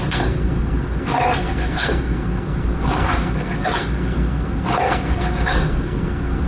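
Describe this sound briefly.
Kitchen knife cutting lemons on a cutting board.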